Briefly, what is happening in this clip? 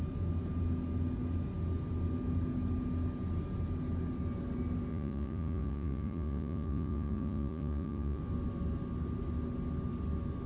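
Jet airliner cabin noise in flight: a steady drone of engines and rushing air, with several constant hums layered over it. Heard from inside the cabin at a window seat.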